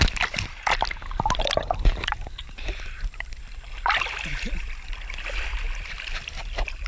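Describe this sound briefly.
Creek water sloshing and splashing close against a camera held at the water's surface.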